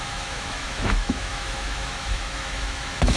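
Steady mechanical hum of a shop's air conditioning, with a soft knock about half a second in and a sharper, louder knock near the end as folded jeans are handled and set down on a counter.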